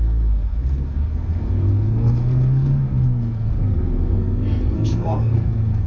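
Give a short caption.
Car engine and road rumble heard from inside the cabin while driving. The engine hum holds steady for a stretch.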